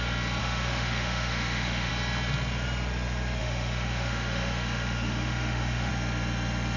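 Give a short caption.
Kubota BX2380 compact tractor's three-cylinder diesel engine running steadily while the tractor works its front-end loader, with a thin steady whine above the engine note.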